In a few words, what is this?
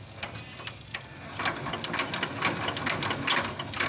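engine parts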